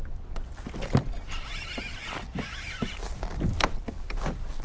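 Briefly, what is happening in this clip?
Spinning reel being cranked against a hooked fish, its whir coming in spells, with scattered clicks and knocks of rod and reel against the kayak. Wind rumbles on the microphone underneath.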